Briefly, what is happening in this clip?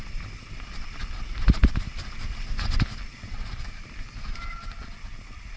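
Mountain bike riding downhill on a rough forest trail: a steady rumble of tyres and wind on the camera microphone, broken by several sharp knocks and rattles as the bike hits bumps.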